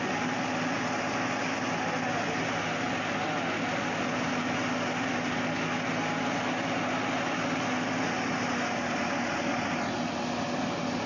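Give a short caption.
Tractor-driven wheat thresher running steadily under load while straw is fed in: a loud, constant mechanical drone from the Al Ghazi tractor's diesel engine and the spinning threshing drum.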